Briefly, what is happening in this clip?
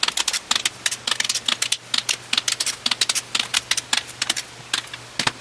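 Ratchet torque wrench clicking as main bearing cap bolts on a VW/Audi 1.8T block are tightened to 48 ft-lb, the first stage of a torque-plus-angle spec. A few separate clicks come first.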